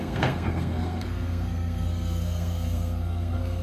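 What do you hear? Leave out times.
Diesel engines of an excavator and dump trucks running steadily, with a few sharp knocks.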